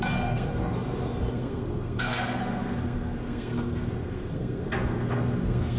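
Metal climbing gear and steel ladder inside a wind turbine tower clanking, each strike ringing on briefly, three times about two to three seconds apart. Under it runs a steady low hum.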